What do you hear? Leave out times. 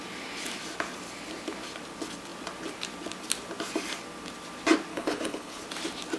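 A sheet of origami paper being folded and creased by hand on a tabletop: scattered light taps and crinkles.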